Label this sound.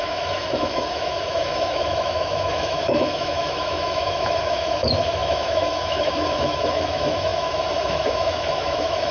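water tap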